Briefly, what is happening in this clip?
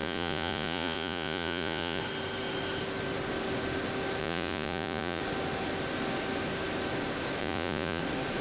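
HONOR Seiki VL-66A vertical turning lathe turning a brake drum: a steady machining noise carrying a constant tone.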